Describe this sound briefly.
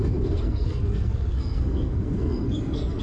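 Many small birds chirping, with short high chirps overlapping one another throughout, over a steady low rumble.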